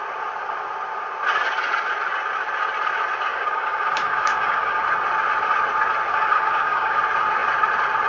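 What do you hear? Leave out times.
OO gauge model train running along the track.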